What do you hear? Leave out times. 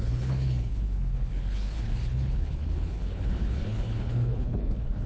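Engine and road noise of a part-time 4WD vehicle, heard from inside its cab as it drives slowly through a toll plaza.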